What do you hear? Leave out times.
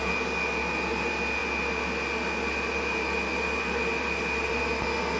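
Waring WSM7Q stand mixer motor whipping mayonnaise.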